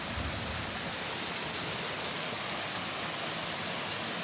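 Shallow forest stream rushing and splashing as it pours over logs and debris in a small cascade, a steady, unbroken rush of water.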